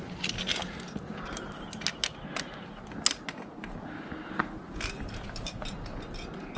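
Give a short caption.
Carabiners and quickdraws on a climber's harness clinking and jangling as he climbs, in irregular sharp metallic clicks.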